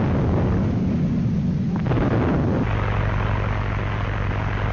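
Battleship gunfire heard as a heavy, continuous rumble for about three seconds. It then cuts abruptly to the steady low drone of a biplane's radial engine, all on an old newsreel soundtrack.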